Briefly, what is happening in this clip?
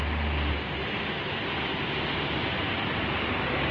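Street traffic noise with a motor vehicle's engine running close by.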